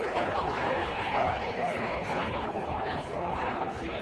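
Crowd chatter: several people talking at once, no one voice standing out, at a steady level.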